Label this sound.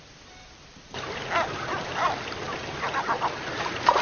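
gull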